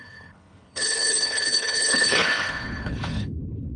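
Telephone bell ringing: the end of one ring fades out, then a second ring begins about half a second in and lasts about two and a half seconds before cutting off.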